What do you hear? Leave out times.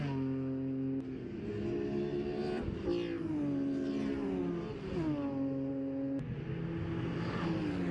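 Race car engine heard from inside the car, its revs rising and falling.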